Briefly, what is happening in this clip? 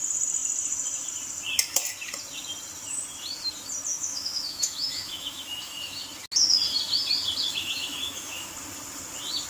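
Ground beef frying in a non-stick pan, sizzling steadily.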